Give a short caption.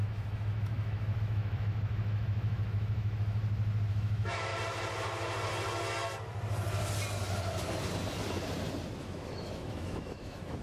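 A deep diesel drone grows louder as a freight train approaches.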